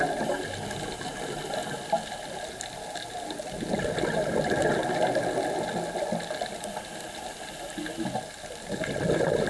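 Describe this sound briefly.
Heard underwater.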